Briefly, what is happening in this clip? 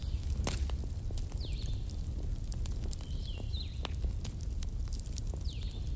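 Soft crackling fire: scattered sharp pops and snaps over a low steady rumble.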